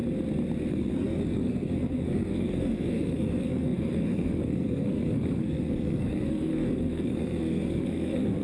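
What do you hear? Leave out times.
Motorcycle engine running steadily as the bike is ridden slowly along a rough dirt track.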